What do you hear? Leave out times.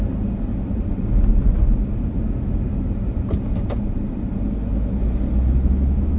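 Car driving along a road: a steady low rumble of engine and tyres, with scattered small clicks and knocks throughout.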